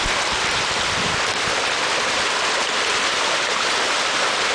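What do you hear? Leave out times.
Water rushing steadily out of a concrete culvert and over stones into a stream.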